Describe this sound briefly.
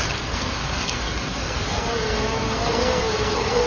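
Honeybees buzzing at the hive entrance.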